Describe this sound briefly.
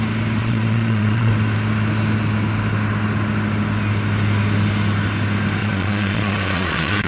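Steady low engine-like drone that shifts to a new pitch a few times, with faint short high chirps repeating above it.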